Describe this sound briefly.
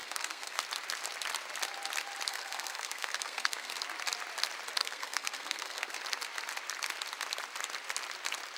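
Theatre audience applauding steadily, dense clapping.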